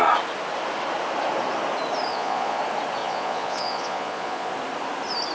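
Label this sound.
breathing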